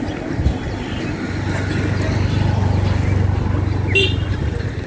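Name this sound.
engine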